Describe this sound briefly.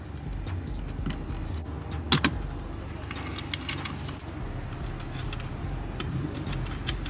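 Plastic clicks and rattles as a phone in its case is handled and fitted into a suction-cup windshield phone mount.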